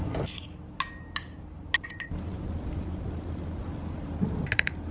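Spoon clinking against a green glass cup as seasonings are spooned in. There are a few sharp, ringing clinks between a half and two and a half seconds in, and another quick cluster of clinks about four and a half seconds in.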